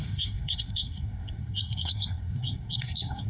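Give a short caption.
Baby chicks peeping over and over, short high peeps, with a few sharp clicks and taps.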